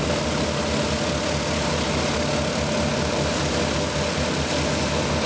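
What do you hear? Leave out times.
Two Rolls-Royce Griffon V12 piston engines of an Avro Shackleton MR3 running steadily on the ground, their contra-rotating propellers turning, while the other two engines stand stopped.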